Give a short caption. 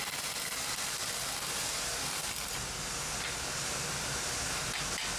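Steady workshop noise with a low hum.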